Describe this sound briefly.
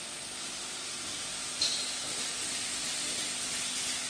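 Automatic 16-nozzle bottle filling machine running: a steady hiss of compressed air.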